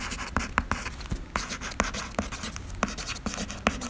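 Pencil writing on paper: a quick run of short scratchy strokes, several a second.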